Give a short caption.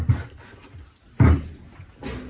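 A cloth wrapping being pulled open and rustled on a tabletop, with several dull thumps of handling against the table.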